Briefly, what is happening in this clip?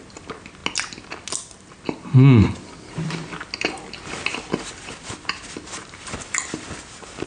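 Close-miked chewing of a chocolate truffle: soft, wet mouth clicks and smacks.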